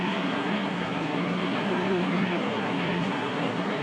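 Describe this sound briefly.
Small engine of an open off-road ride vehicle running steadily as it drives along, heard from on board.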